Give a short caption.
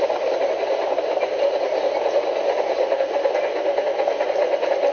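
Model railway locomotive running along the track, its small electric motor and wheels making a steady whirring rattle.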